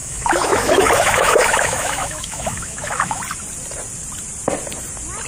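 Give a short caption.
Water sloshing and splashing in several short bursts.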